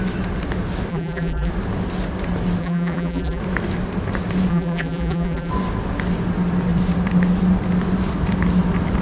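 Steady low hum of an underground train station concourse, with footsteps tapping on the hard tiled floor about twice a second.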